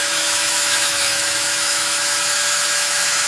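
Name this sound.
power tool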